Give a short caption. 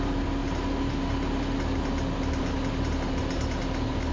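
Scania CN280UB city bus heard from inside the passenger cabin while driving: engine and driveline running over road noise.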